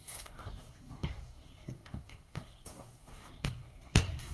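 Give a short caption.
Football being kicked and touched on grass during a dribbling drill: irregular sharp thuds of foot on ball, about ten in all.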